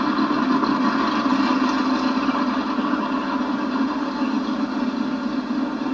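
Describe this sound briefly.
Car V8 engine.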